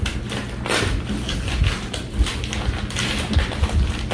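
Gift-wrapping paper rustling and crinkling in irregular short crackles as small wrapped presents are torn open by hand, with one sharper crackle about a second in.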